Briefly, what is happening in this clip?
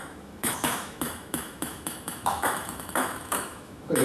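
Table tennis ball knocking off the paddle and table in quick, uneven succession, about a dozen short, sharp pings, as serves are played.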